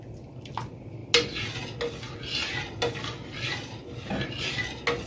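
A long metal spoon stirring milky strawberry atole in a large stainless-steel pot: soft swishing through the liquid, with the spoon clinking against the side of the pot about four times.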